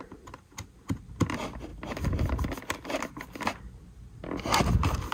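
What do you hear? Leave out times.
Handling of a fashion doll in its plastic packaging: scattered light clicks, taps and crinkling rustles.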